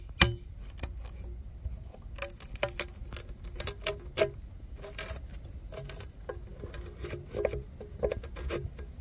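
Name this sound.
hammering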